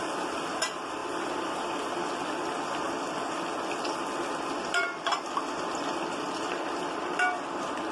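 Mushrooms and flour sizzling steadily in a frying pan as beef broth is ladled in from a saucepan, with a few sharp clinks of the metal ladle against the pot, about a second in, twice around five seconds in and again near the end.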